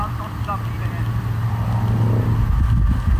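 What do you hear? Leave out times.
Distant voices of people calling across an outdoor game over a steady low hum.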